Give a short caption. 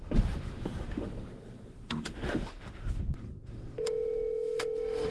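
Mobile phone on speaker ringing out.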